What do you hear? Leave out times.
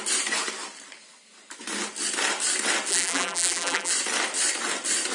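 Pull-string manual food chopper worked with rapid, repeated cord pulls, its blades whirring round inside the plastic bowl and mincing onion.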